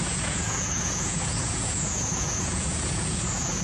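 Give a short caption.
Cicadas droning in the trees.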